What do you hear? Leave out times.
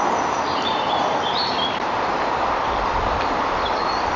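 Outdoor ambience: a steady rushing noise.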